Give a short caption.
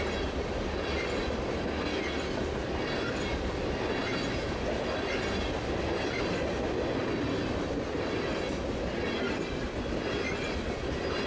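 Loaded coal hopper cars of a long freight train rolling past, their steel wheels making a regular clickety-clack over the rail joints above a steady rumble.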